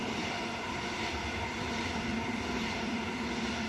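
Eight-car Sydney Trains OSCAR (H-set) electric train running through the platform at speed without stopping: a steady, loud rumble and rush of wheels on rail as the carriages go by, with a steady hum under it.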